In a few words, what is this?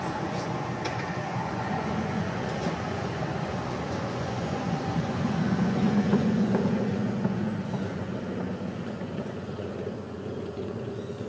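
motorcycle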